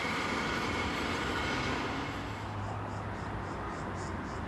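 Queensland Rail electric train running at a distance: a steady rumble with a faint high whine that fades about halfway through.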